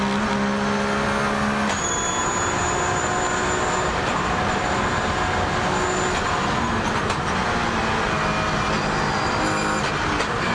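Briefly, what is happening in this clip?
Porsche 997 GT3 Cup's flat-six race engine, heard from inside the cockpit at full racing pace and running on a 59 mm intake restrictor.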